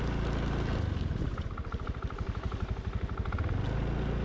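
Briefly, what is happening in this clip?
Motor scooter's engine running as it is ridden along a road, with wind buffeting the microphone.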